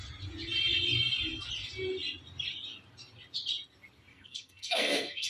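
Indian ringneck parakeets chirping and chattering softly, then one loud, harsh squawk sweeping downward in pitch about five seconds in.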